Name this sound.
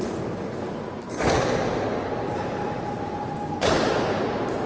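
footsteps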